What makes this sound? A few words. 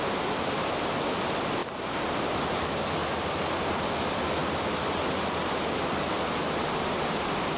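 ambient noise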